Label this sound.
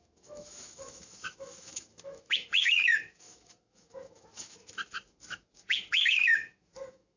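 bulbul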